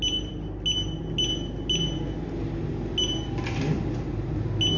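Zebra DS4608-XD handheld barcode scanner giving six short, high beeps, mostly about half a second apart with a longer gap in the middle. Each beep marks a successful decode of the QR code on an ID card. There is a brief rustle about four seconds in.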